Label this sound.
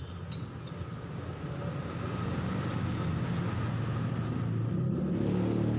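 vehicle engine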